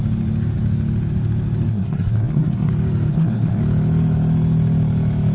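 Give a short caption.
ATV engine running loud at high revs.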